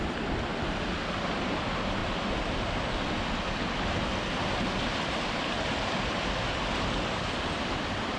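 Steady rushing of a brown river flowing fast through a wooded gorge, with a low wind rumble on the microphone.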